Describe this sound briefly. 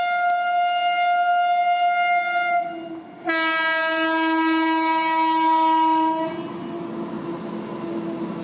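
Electric locomotive horn sounding two long blasts.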